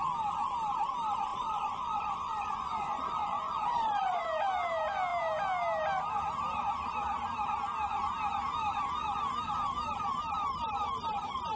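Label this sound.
police siren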